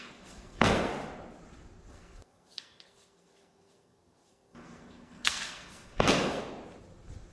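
Kendo shinai demonstration: light clacks of the bamboo swords pressing against each other, then a loud strike with an echoing tail. This happens twice, about five seconds apart, in a large, reverberant hall.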